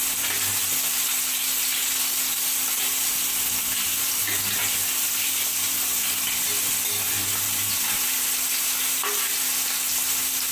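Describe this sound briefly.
Fish-roe pakoras deep-frying in hot oil in a pan: a steady sizzle, with a spatula stirring and turning them now and then.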